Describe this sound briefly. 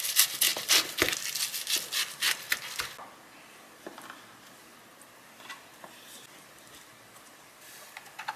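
Crackly rustling of disposable plastic gloves and a knife slicing through seaweed-wrapped gimbap rolls, with a few sharp knocks of the blade on the cutting board.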